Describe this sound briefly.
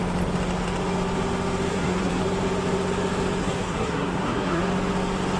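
Intercity bus engine and road noise heard from inside the cabin while the bus cruises along the highway: a steady, even drone with a constant low hum.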